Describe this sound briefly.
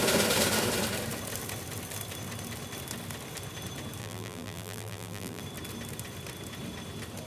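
Reeves 13 HP steam traction engine driving a 1903 Port Huron sawmill by flat belt.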